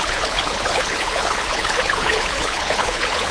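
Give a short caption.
Calm river water flowing steadily, a continuous gentle stream sound with fine trickling detail.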